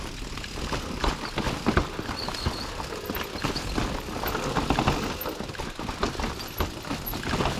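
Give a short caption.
Mountain bike rolling down a rocky, stepped trail: tyres running over rock with many irregular knocks and clatter from the bike.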